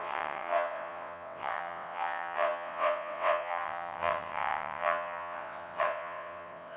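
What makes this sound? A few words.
dog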